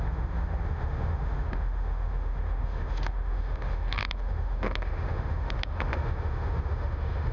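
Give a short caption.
Big-rig diesel engine idling steadily with a deep, even rumble.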